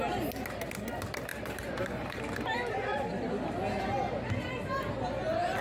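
Several spectators talking and calling out over one another, voices overlapping, with a quick run of sharp clicks in the first half.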